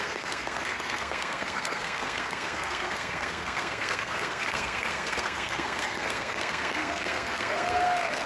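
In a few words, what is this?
applause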